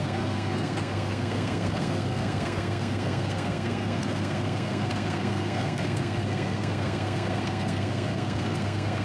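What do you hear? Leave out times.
Farmall 806 tractor running steadily in the field, pulling and driving an IH 47 square baler that is picking up and baling hay.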